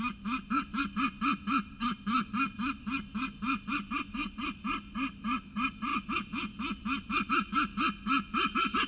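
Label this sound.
peregrine falcon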